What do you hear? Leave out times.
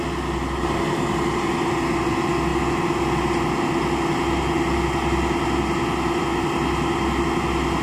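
Putzmeister M 42-4 truck-mounted concrete pump running with a steady mechanical drone.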